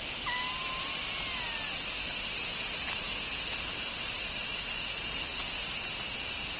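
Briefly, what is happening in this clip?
Steady high-pitched insect chorus.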